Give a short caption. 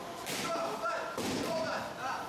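Foam chanbara swords and shields clashing, a run of irregular thuds and slams as blows land on the round shields and padded gambesons, with voices throughout.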